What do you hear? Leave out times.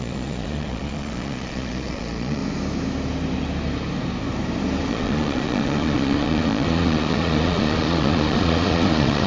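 Heavily loaded Volvo tractor unit's diesel engine labouring under a roughly 65-tonne load of precast concrete slabs as it tries to pull through mud, running steadily and slowly climbing in pitch and loudness, with a high whine rising over it.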